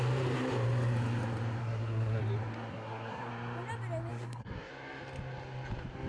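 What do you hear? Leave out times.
Classic rally car engines running hard through tight mountain bends. The first car's engine holds a loud, steady note.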